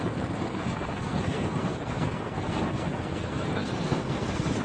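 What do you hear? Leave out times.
Steady running noise of a moving Indian Railways express train, with wind buffeting the microphone.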